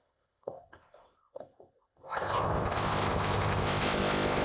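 A Lifan-built Honda-clone 6.5 hp single-cylinder engine: a few light clicks as its controls are set, then a little over two seconds in it starts up and runs loud and steady.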